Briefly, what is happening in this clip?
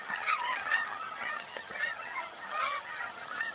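A flock of geese honking overhead, many calls overlapping.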